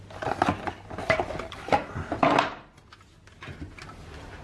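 A toy Ferrari model car being pulled out of its cardboard box: a run of sharp clicks, knocks and scrapes of the car and packaging for the first two and a half seconds or so, then only light handling ticks.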